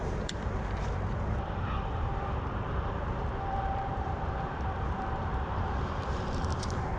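Steady low rumbling background noise outdoors, with a single sharp click about half a second in.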